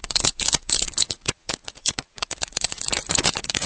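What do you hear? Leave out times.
Irregular light clicks and taps from handling a disassembled dishwasher door and its parts.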